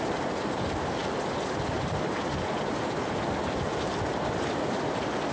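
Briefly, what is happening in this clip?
Steady tropical rain falling on a beach, an even hiss without a break.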